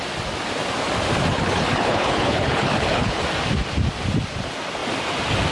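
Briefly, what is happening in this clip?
Rough sea surging and breaking in white water against rocks, with gusts of wind rumbling on the microphone.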